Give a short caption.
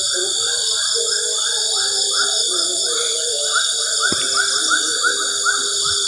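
Evening chorus of insects and other calling animals: a steady high insect drone.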